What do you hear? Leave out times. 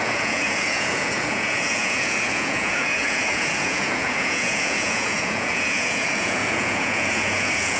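Long freight train of autorack cars rolling past at speed: a steady, loud rush of steel wheels on the rails.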